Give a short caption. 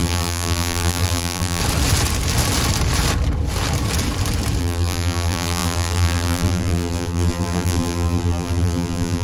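Heavy rain hitting a moving car's roof and windshield, heard from inside the cabin over the steady rumble of tyres on the wet road.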